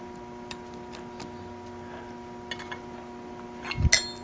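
Light clicks and taps of small metal screws and tools being handled at an aluminium carburetor body, with a louder sharp metallic clink and brief ring about four seconds in. A faint steady hum runs underneath.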